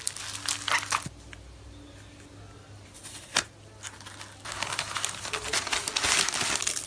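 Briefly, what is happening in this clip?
Plastic bubble wrap crinkling and crackling as a small package is wrapped by hand.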